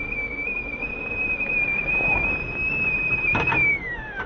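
Stovetop whistling kettle on a gas flame whistling steadily at the boil. Near the end come two sharp clicks, and the whistle slides down in pitch and dies away.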